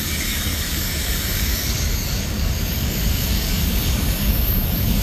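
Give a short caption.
Freight cars of a CSX mixed freight train rolling past.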